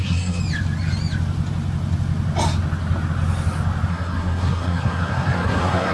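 Nissan Titan's 5.6-litre V8 idling steadily, a low even hum. Two short high descending calls sound in the first second and a half.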